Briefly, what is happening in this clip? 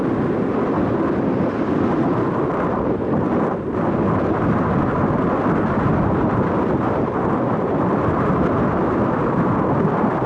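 Strong wind buffeting the microphone: a loud, steady rumbling rush with small dips in level.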